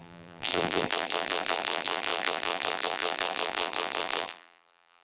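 AA-12 fully automatic 12-gauge shotgun firing one long burst into a door, about six shots a second, for nearly four seconds. The burst starts a little way in and cuts off suddenly near the end.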